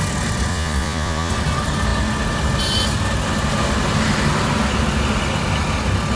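Steady low rumble of a car's engine and tyres on the road, heard from inside the cabin while driving in traffic, with a short high-pitched sound about two and a half seconds in.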